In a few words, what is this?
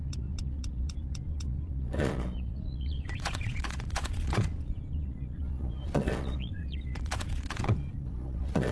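knocks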